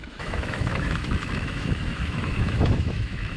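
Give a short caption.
Mountain bike ride on a dirt trail: tyres rolling over dirt and stones, with rattles and knocks from the bike over a heavy rumble of wind and motion on the camera microphone.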